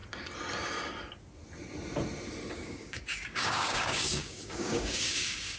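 Soft paper rustling as a glossy brochure's pages are handled on a table, with the loudest rustle, as the brochure is closed, about three and a half seconds in and another shortly after.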